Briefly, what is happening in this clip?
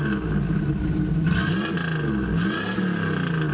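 A 1991 Chevrolet Camaro's engine running through a 3-inch Flowmaster exhaust.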